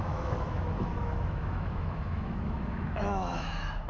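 Steady vehicle and road traffic noise, with a brief vocal sound near the end.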